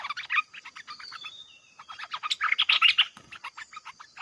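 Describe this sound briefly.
Stripe-throated bulbul singing in quick, chattering warbled phrases.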